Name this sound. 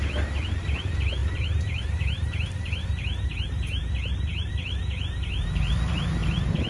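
bulldozer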